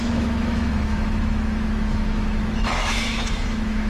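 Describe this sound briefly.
Dennis Elite refuse truck's engine running steadily with a constant hum, heard inside the cab.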